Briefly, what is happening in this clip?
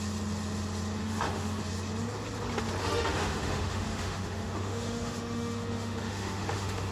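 John Deere 270C LC excavator's diesel engine running steadily, its pitch dipping briefly now and then. Over it, barn timbers and siding crunch and splinter under the bucket.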